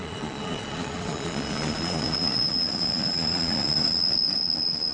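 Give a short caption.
Freight cars rolling past on jointed track, wheels rumbling and squealing.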